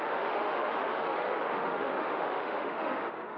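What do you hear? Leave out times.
Airflow rushing past a camera mounted on an RC sailplane gliding unpowered.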